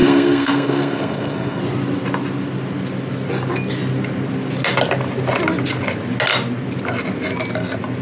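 Flat-steel scroll legs clinking against a square steel tube post and its bolt as they are fitted by hand: scattered small metallic clicks and taps, the loudest pair about six and a half seconds in.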